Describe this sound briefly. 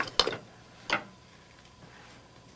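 Metal tools and hard objects being picked up, set down and handled on a workbench.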